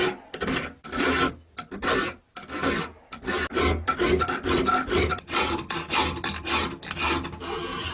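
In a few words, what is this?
hand file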